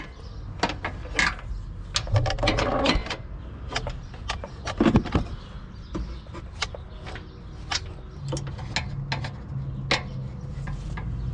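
Hand ratchet clicking in irregular bursts, with metal knocks, as it is worked on a seized engine-mount bolt to break it loose.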